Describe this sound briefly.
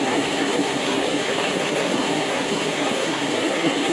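Empty steel ore gondola wagons of a freight train rolling past at steady speed: continuous rumble and rattle of steel wheels on the rails.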